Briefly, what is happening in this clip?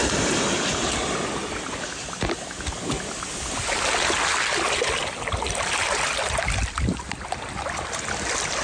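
Shallow sea water washing over wet beach sand, swelling and fading several times, with a hand swishing and splashing through the wet sand and water.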